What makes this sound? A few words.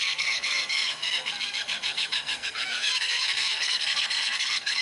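birds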